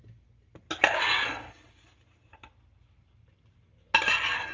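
A spatula scraping and clattering against a frying pan and a serving bowl while fried potatoes are scooped out: two short scrapes with a sharp start, about three seconds apart, and a few light clicks between them.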